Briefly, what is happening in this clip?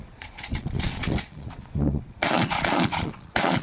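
Competition shotgun fire.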